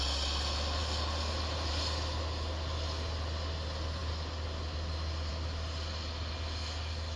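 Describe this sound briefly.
Diesel engine of a John Deere backhoe loader running steadily while it plows snow.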